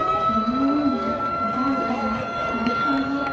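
Stadium motor siren that has just wound up in pitch and holds one long steady high tone: the siren that marks the end of a Japanese high school baseball game as the teams line up and bow. Voices shout and call underneath it.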